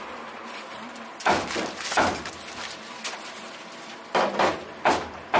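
Aluminium foil crinkling in a string of short rustling bursts as it is handled and folded around chopped roast pork.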